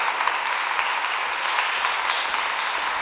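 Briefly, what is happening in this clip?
Audience applauding, a dense, steady clapping that holds level throughout.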